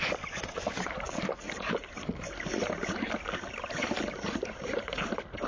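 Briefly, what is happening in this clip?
Newborn calf sucking milk from a bottle's rubber nipple, heard from right at the bottle: a steady run of irregular wet sucks, clicks and gurgles.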